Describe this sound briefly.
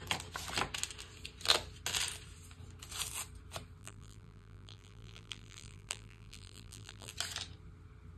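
Something being torn and crinkled by hand.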